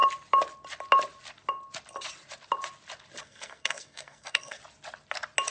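Wooden pestle pounding shredded green papaya in a clay mortar while a plastic spoon turns it over, tossing it to mix for papaya salad. The strokes come about three a second, and many carry a short ringing clink.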